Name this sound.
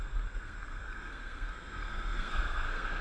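waves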